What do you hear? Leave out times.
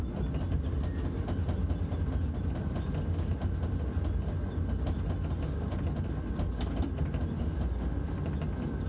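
Container crane's hoist machinery heard from inside the operator's cab: a loud, steady low rumble with constant rattling and clicking and a faint high whine, as the spreader is run down into the ship's hold and back up.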